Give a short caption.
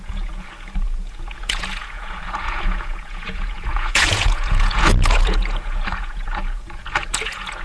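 Seawater splashing and sloshing against a surfboard as a surfer paddles prone with both arms, heard close at the board's nose: irregular splashes from the hand strokes over a steady low rumble of water.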